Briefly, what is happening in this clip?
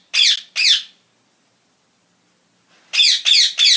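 Rose-ringed parakeets calling.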